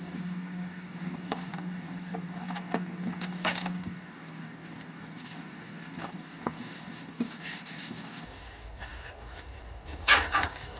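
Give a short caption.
Paper and cardstock being handled on a tabletop.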